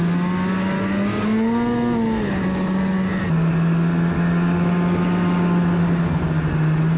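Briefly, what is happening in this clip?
Snowmobile engine running loud while riding, its pitch rising and falling as the throttle is opened and eased.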